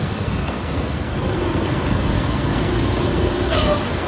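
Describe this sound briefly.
Riding a Vespa scooter through city traffic: a steady low rumble of engine, wind and road noise.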